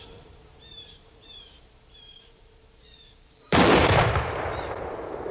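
An 1853 Springfield percussion musket loaded with powder and ball is fired once, about two-thirds of the way in. It makes a single sharp, loud shot that fires on the first try, followed by a long echoing decay.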